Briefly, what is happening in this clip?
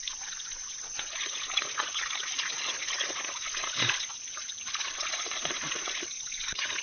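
Spring water trickling from a rock seep and splattering into cupped hands and onto the ground below. A steady high-pitched insect buzz, grasshoppers or cicadas, runs under it.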